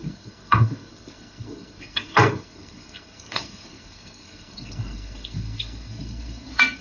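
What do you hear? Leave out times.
A handful of sharp, separate clinks and taps of a metal slotted spatula against a plate and a wok.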